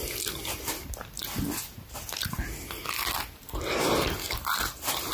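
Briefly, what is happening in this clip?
Close-miked biting and chewing of crispy pizza: irregular crunches and crackles of the crust between the teeth.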